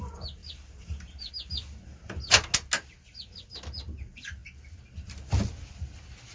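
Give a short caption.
Chickens giving soft, high clucks in short runs of three or four notes, several times. A few sharp wooden knocks and clicks come from a slatted coop door and its latch being handled.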